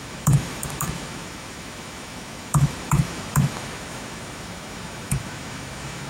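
About seven short, sharp clicks of computer mouse and keyboard use, in small irregular groups over a near-silent room, as a file name is entered and saved.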